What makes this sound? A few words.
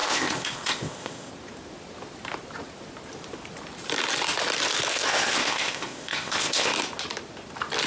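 plastic bag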